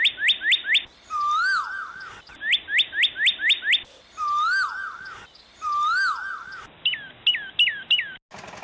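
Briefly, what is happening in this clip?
Repeated bird-like chirping, clusters of quick rising chirps alternating with lower whistled notes, looped in an identical pattern.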